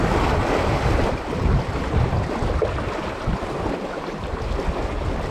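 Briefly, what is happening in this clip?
Wind buffeting the microphone over sea waves washing against rocks, a steady rushing noise with a gusty low rumble.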